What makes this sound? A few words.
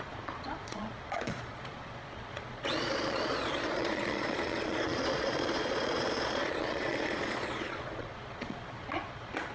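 food chopper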